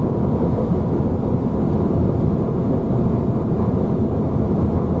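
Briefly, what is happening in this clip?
Cab of a ČD class 121 electric locomotive running at speed: a steady rumble of wheels on the rails with a faint steady whine, and a few brief spells of higher hiss.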